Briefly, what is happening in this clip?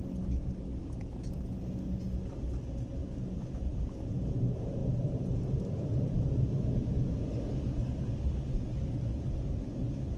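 Cabin noise of a jet airliner taxiing after landing, heard from a window seat: a steady low rumble with a faint hum that comes and goes.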